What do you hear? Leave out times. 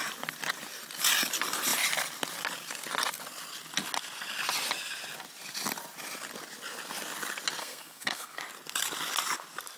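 Ice hockey skates scraping and carving across outdoor rink ice.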